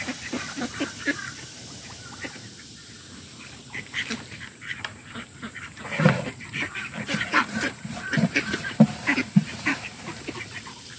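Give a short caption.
A feeding flock of mallards and American black ducks calling and quacking on and off, with geese honking now and then and many short clicks among the calls.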